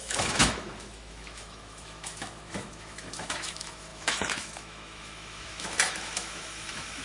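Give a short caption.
Refrigerator door opened and food packages taken off the shelves and set down: a handful of knocks and thuds.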